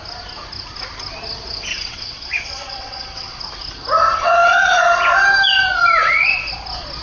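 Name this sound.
animal calls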